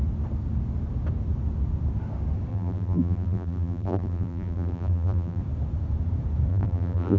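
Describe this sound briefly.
Scattered knocks and bumps as a metal water heater is shoved and shifted into the cargo area of a minivan.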